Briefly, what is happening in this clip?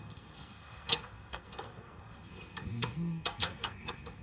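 Metal hand wrenches clicking and knocking against the fuel filter's steel line fitting as a flare nut wrench and an adjustable wrench work to break the nut loose. The sharp clicks come irregularly, a few clearly louder than the rest.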